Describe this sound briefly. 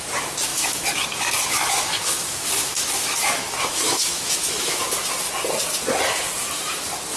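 Two dogs play-fighting: short grunts, whimpers and huffs, with scuffling and many quick clicks as they tussle.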